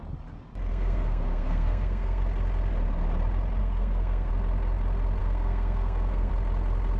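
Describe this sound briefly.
A truck engine driving a truck-mounted hydraulic crane, pulling on a heavy load.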